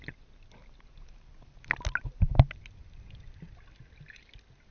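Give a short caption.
Muffled underwater sound picked up through an action camera's waterproof housing.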